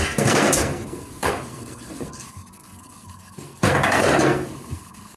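A cat paws at a frosted-glass sliding door, which rattles loudly twice, about a second each time, with a sharp knock in between.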